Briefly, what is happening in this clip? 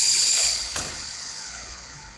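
Small toy RC coaxial helicopter's electric rotor motors running with a steady high-pitched whine.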